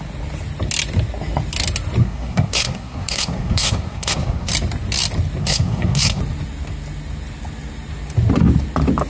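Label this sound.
ratchet wrench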